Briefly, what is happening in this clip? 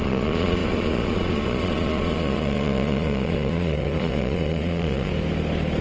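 Yamaha YFZ450 quad's single-cylinder four-stroke engine running while riding.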